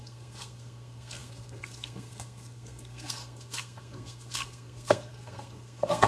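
Knife cutting through a raw chicken carcass on a plastic cutting board: soft wet squishing and small clicks of the blade working through meat and skin, with a few sharper knocks in the last two seconds.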